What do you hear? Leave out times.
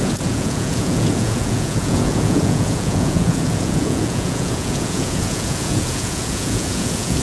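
Heavy rain from a supercell thunderstorm pouring down in a steady hiss.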